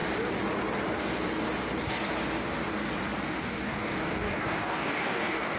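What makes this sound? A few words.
machinery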